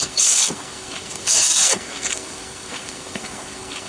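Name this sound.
impact driver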